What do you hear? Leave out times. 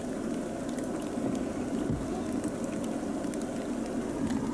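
Steady road and rain noise inside a moving car.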